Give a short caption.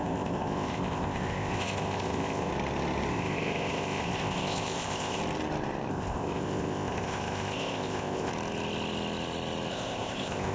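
Lawn mower engine running steadily at working speed.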